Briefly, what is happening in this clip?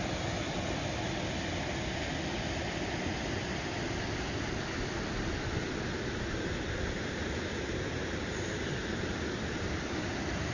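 Mountain brook rushing over rocks, a steady even rush of water.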